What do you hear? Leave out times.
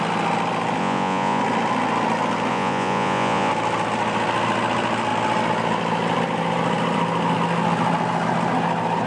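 2004 Bandit stump grinder's engine running steadily at a constant speed.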